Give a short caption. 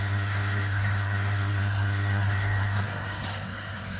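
Large motorized office window blinds running with a steady motor hum.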